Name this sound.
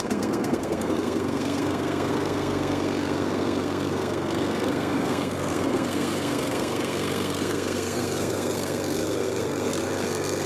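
lawn mower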